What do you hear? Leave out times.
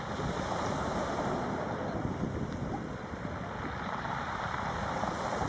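Wind buffeting the microphone over the wash of choppy sea waves, a steady rushing noise.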